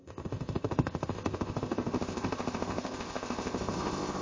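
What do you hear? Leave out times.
Yorkshire terrier barking repeatedly in sharp single barks.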